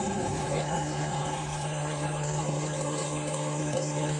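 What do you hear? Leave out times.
Ebara 50x40 FSHA centrifugal pump, driven by a 3 HP, 2900 rpm three-phase electric motor, running steadily with a constant hum. It is primed and delivering water, which pours from its hose and splashes into a plastic basin.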